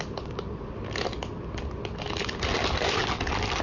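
Plastic Oreo cookie packet crinkling as it is handled and turned over in the hands: sparse crackles at first, growing denser and louder over the last couple of seconds.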